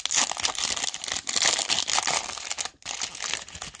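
Foil wrapper of a Wild Card Alumination trading-card pack being torn open and pulled apart by hand: a dense run of crinkling and crackling, with a brief pause about three seconds in.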